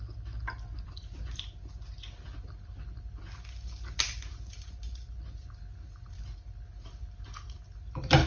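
A person chewing and eating with the fingers: small wet mouth clicks and crackles of food being torn and chewed over a steady low hum, with a sharp crack about three and a half seconds in and a louder thump about eight seconds in.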